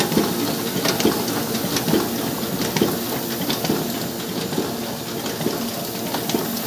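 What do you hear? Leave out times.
Sheet-fed offset printing machine running, feeding and printing non-woven bag sheets.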